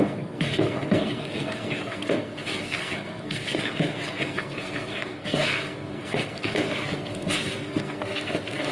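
Metal spoon stirring flour into a soft curd-and-yeast dough in a plastic bowl, with irregular clicks and scrapes as the spoon knocks against the bowl.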